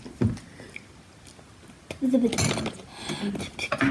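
A metal spoon clinking lightly a couple of times, with a short murmured voice sound about halfway through.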